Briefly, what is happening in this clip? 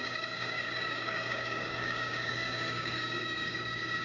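Band saw cutting through a redwood 4x4 post: a steady motor hum under a whine from the blade in the wood.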